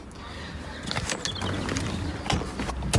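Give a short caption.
Handling and movement noise inside a small car's cabin.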